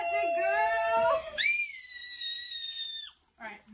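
Excited high-pitched squealing from young women. A held squeal over lower talk is followed, about one and a half seconds in, by a very shrill, steady squeal that lasts nearly two seconds and cuts off.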